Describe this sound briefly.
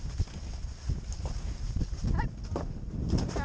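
Hoofbeats of ridden horses cantering over grass pasture, heard from the saddle of one of them.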